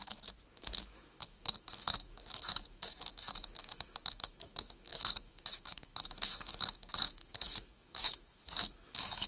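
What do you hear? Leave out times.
Long fingernails rapidly tapping and scratching on a camera lens in a dense, irregular patter of crisp clicks and scrapes.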